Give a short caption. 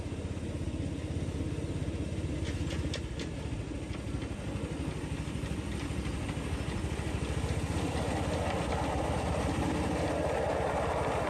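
Petrol engine of a 7¼ in gauge 0-6-0 miniature locomotive running as it approaches along the track, growing steadily louder as it draws near.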